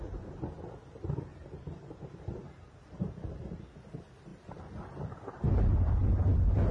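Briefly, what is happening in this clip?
A thunderstorm with rain.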